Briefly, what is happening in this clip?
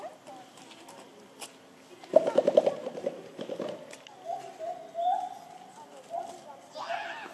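Western lowland gorilla beating its chest.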